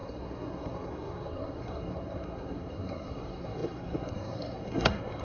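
Axial SCX6 1/6-scale RC rock crawler working over rock: a faint electric-motor whine with small clicks of tyres and chassis on stone. One sharp knock about five seconds in, the loudest sound.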